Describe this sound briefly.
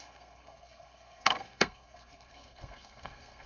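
Rubber stamps being handled and wiped clean on a worktable.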